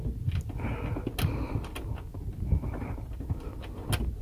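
Light clicks and taps of fingers handling a plastic third-brake-light housing, a few sharp clicks over a low rumble of handling noise.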